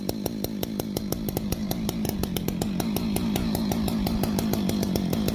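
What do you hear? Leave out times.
Husqvarna 575 chainsaw's two-stroke engine idling steadily through a modified, opened-up muffler, a rapid, even popping exhaust note.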